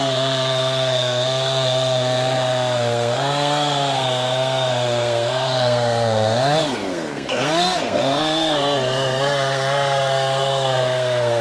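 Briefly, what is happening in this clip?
60cc Husqvarna two-stroke gas chainsaw running near full throttle while cutting through a large log.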